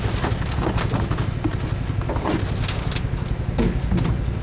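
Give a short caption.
Potting soil and root clumps pattering and knocking onto a wire mesh screen as pot-grown peanut plants are shaken out, with leaves rustling. The knocks are irregular.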